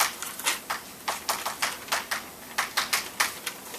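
Chalk tapping and scratching on a blackboard as an equation is written out: a quick, irregular run of sharp taps, about five a second.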